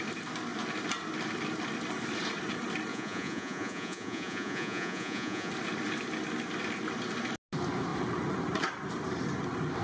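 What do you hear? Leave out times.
Potato sticks sizzling in hot oil in an iron kadai.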